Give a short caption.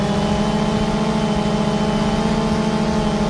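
Quadcopter rotors whirring.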